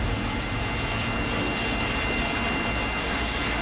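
Machinery running steadily, an even noise with a faint, unchanging high whine.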